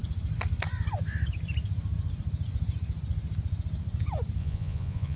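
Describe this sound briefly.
A few faint, short, downward-gliding bird chirps and scattered sharp clicks over a steady low rumble.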